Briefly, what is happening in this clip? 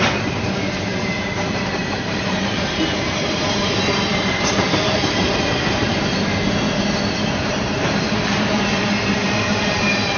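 Double-stack intermodal freight train cars rolling past: a steady loud rumble of steel wheels on rail, with thin high wheel squeal and an occasional sharp click.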